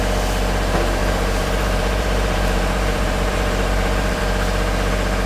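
Diesel engine of a Miller Big Blue 400D engine-driven welder running at a steady speed, with a small click about a second in.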